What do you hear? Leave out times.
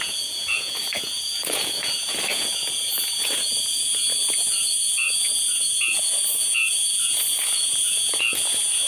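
Night chorus of insects trilling steadily at a high pitch, with frogs calling in short repeated notes. The chorus grows gradually louder. Footsteps through undergrowth add scattered sharp snaps.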